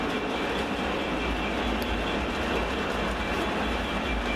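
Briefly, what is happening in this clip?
O scale model intermodal train, its double-stack container cars and trailer flatcars rolling past on the track with a steady, even rumble of wheels on rails.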